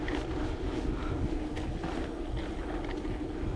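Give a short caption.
Wind rumbling on the microphone.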